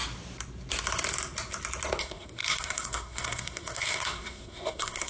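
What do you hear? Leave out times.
Canon EOS 3 film camera's control dial clicking through its detents in quick runs of small clicks, several runs in a row, as the shooting mode is stepped through.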